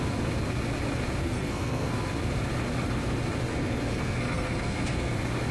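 RCA A25 vacuum-tube radio's speaker giving a steady static hiss with a low hum. A faint steady tone near 1 kHz sits in it: the signal generator's modulated test signal tuned in during alignment.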